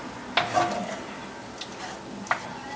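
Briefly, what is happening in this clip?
Wooden spoon stirring chicken pieces in sauce in a skillet, knocking and scraping against the pan in irregular sharp clicks.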